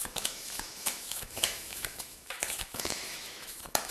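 A deck of tarot cards shuffled by hand: a run of light, irregular clicks and flicks as the cards slide and snap against each other.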